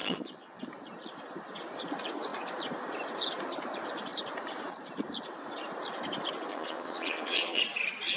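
Many small birds chirping rapidly over the steady rumbling noise of a jet airliner's engines as it rolls along the runway.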